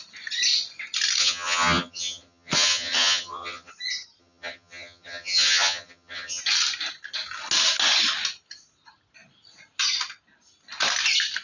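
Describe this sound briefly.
Ratchet wrench clicking in short bursts as cylinder head bolts on a Mitsubishi L300 diesel engine are turned down and torqued, with a few single sharp metallic clicks in between.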